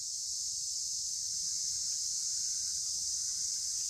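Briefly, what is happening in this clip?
Insect chorus: a loud, steady, high-pitched shrill drone that holds unbroken, with a few faint clicks.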